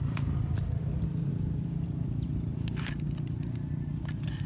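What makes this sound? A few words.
weeds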